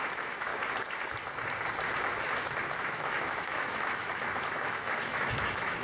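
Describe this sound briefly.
A concert audience applauding steadily and loudly.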